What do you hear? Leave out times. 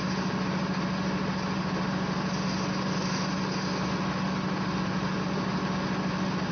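A circular sawmill running: the power unit and big circular head saw turn over with a steady, constant hum.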